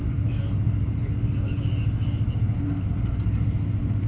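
Regional express train running at speed, heard from inside the passenger car: a steady, low rumble of wheels on track with a constant hum above it.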